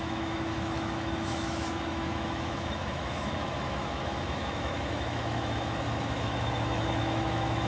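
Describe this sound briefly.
Isumi Railway diesel railcar pulling slowly into the station and drawing to a stop, its diesel engine running steadily and getting gradually louder as it comes alongside.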